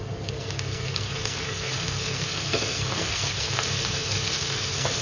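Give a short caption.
Raw shrimp sizzling as they fry with chopped garlic and onion in a nonstick wok.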